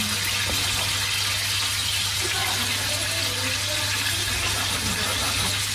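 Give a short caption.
Cleaver chopping tomato on a wooden cutting board.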